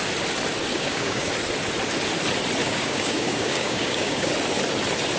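Waterfall: a steady, even rush of falling water, beginning abruptly a moment in.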